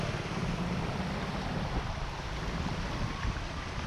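Wind rumbling on the microphone over the steady hiss and splash of bicycle tyres running through shallow floodwater.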